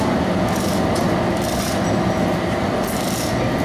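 Large forge hearth fire burning hard with its air blast on: a steady roar with a low hum underneath and a hiss that swells now and then. It is the fire heating the steel for the flanging of a locomotive firebox tube plate.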